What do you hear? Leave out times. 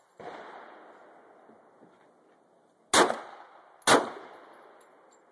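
Glock 17 9mm pistol firing single shots close by.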